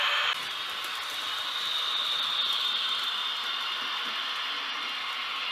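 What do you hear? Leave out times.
Model railway trains running on the layout.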